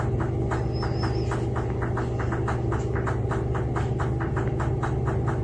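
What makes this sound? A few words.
machine hum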